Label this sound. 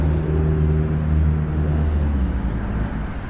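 vehicle engine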